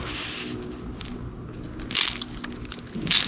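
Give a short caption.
Scattered clicks, rattles and knocks from handling a freshly caught hybrid striper and the glide bait's treble hooks in a plastic kayak.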